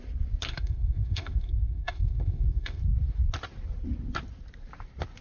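A wooden stick jabbed repeatedly into hard, dry, clumpy earth to dig it loose: about seven sharp knocks, roughly one every three-quarters of a second, over a low rumble.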